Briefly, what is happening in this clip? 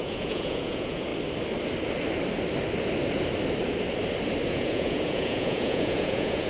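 Ocean surf washing steadily over shallow beach water, a constant rushing hiss, with wind buffeting the microphone in a few low rumbles.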